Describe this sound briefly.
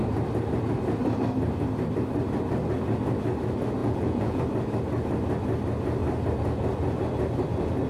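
JR East 113 series electric train running at speed, heard from aboard motor car MoHa 113-1103: a steady rumble of wheels on rail and traction motors, with rail-joint clickety-clack and the knocking of a flat spot on a wheel.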